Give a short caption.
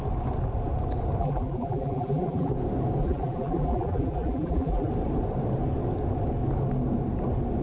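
Steady low rush of wind over the microphone mixed with road noise from a bicycle ridden at race speed.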